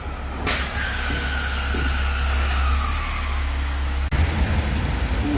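Compressed air hissing loudly out of the car transporter truck, starting sharply about a second in and lasting about three and a half seconds with a faint falling whistle, over the steady low hum of the truck's engine.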